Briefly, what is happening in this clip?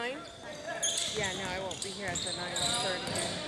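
A basketball bounces on a hardwood gym floor as a player dribbles at the free-throw line, and voices echo in the hall.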